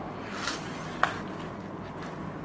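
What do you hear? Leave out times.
A knife cutting and lifting a slice of quiche with a crumbly pine-nut crust.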